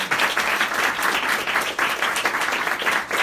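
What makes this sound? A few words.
applause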